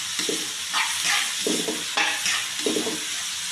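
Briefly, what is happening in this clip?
Strips of carrot, bell pepper and ginger sizzling in a hot wok while a spatula stirs and scrapes them.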